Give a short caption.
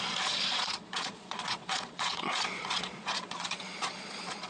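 Plastic clicking and clattering of a battery-free Thomas & Friends roller-coaster toy as its red lever is pressed over and over, working the stair-step lift that carries the little trains up to the track.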